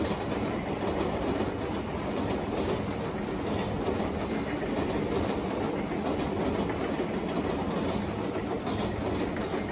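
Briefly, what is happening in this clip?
JR Freight container train hauled by an EF66 electric locomotive crossing a girder railway bridge.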